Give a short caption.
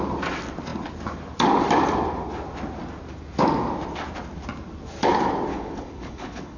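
Tennis balls struck by racquets and bouncing on an indoor court during a backhand slice rally.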